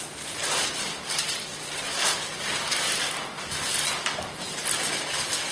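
Bible pages being turned: soft, irregular paper rustles over a low steady hum.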